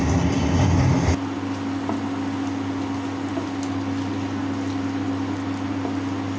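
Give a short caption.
Wooden spatula stirring potato and pointed gourd curry in a kadai, the spiced masala sizzling in its separated oil during the braising (kasha) stage.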